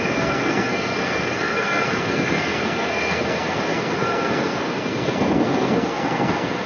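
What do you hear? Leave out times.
Double-stacked container wagons of a freight train rolling past on curved track, a steady rumble of wheels on rail with thin high squealing tones coming and going over it.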